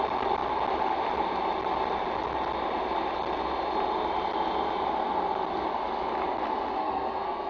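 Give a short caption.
Land Rover Defender 90 TD5's five-cylinder turbodiesel and road noise heard inside the cab while driving at a steady pace.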